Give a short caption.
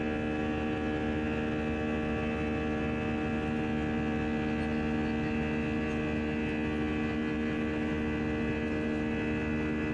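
CFM56 turbofan engines of an Airbus A319 running at climb thrust, heard inside the cabin behind the wing: a loud, steady engine drone with several held tones over a rushing noise.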